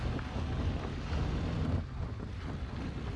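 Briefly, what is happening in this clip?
Wind buffeting the microphone over the low rumble of a vehicle driving on a rough gravel track.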